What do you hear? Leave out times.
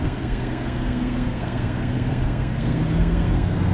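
Bicycle riding along a paved path and road, with the steady rumble of tyres and wind on the handlebar-mounted microphone.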